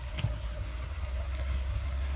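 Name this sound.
jeep engine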